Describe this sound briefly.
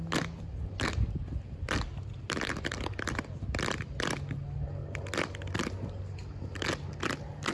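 Sharp hand slaps, claps and heel stomps of an unarmed exhibition drill team, coming in quick irregular runs and clusters.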